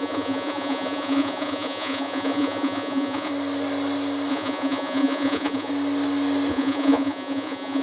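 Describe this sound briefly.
Electric hot-air heat gun running steadily, its fan giving a constant hum over a hiss of blowing air, as a smartphone is held in the hot air to soften the adhesive under its glass.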